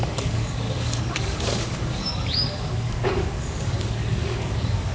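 Outdoor background with a steady low rumble, a few faint clicks, and a bird giving a short high whistle that hooks downward, about halfway through and again starting near the end.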